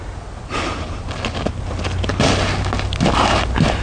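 Feet shuffling on snow and a plastic boogie board, with a few scattered soft crunches and taps over a steady low rumble.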